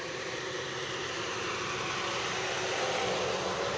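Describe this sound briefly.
A motor vehicle passing by.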